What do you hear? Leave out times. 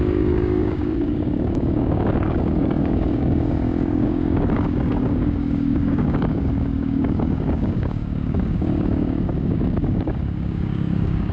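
Motorcycle engine running under way, its pitch drifting up and down as the throttle opens and eases off, over a steady low rumble.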